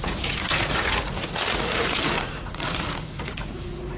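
A sheet of paper rustling as it is picked up and handled, in several short bursts that die away near the end.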